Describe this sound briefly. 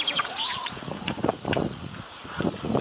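Small birds chirping and trilling.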